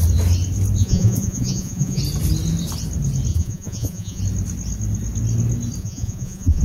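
Crickets chirping in a steady high trill, over a low rumble and a few faint knocks.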